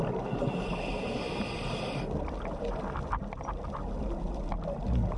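A scuba diver's regulator breathing underwater, heard through the camera housing. There is a hissing inhalation from about a half to two seconds in, then rumbling exhaled bubbles, with a few scattered clicks.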